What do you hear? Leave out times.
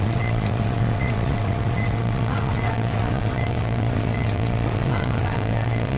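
Steady low machine hum from the patient-simulator equipment.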